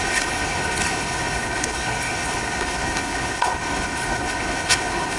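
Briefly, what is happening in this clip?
Knife working on a featherback fish laid on a wooden board: faint light ticks and scraping.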